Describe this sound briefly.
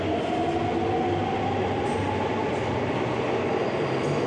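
Madrid Metro Line 10 train pulling out of the station.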